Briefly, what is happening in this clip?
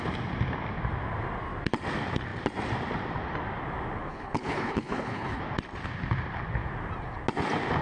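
Aerial fireworks shells launching and bursting: about a dozen sharp bangs at uneven intervals, some coming in quick pairs.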